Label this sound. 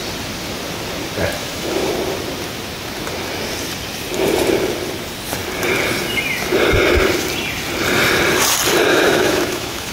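breathing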